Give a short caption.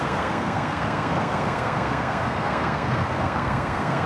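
Steady rumble of road traffic on the elevated highway.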